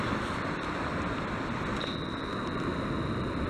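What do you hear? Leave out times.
Rough sea surf, waves breaking and churning against rocks in a steady rushing roar that swells and eases, with wind buffeting the microphone.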